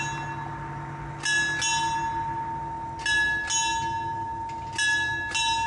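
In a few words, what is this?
level crossing bell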